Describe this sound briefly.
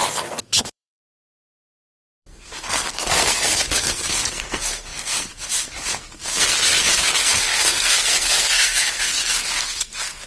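Pencil scratching on paper in quick strokes.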